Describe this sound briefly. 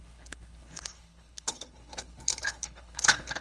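Ratchet wrench with a half-inch socket tightening bolts: runs of rapid pawl clicks as the handle is swung back and forth, with short pauses between runs.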